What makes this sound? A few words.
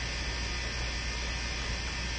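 electrical hum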